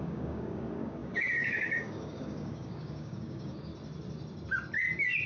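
Green leafbird (cucak ijo) calling: a short burst of quick warbled notes about a second in, then a run of short rising notes about four and a half seconds in, over a steady low background noise.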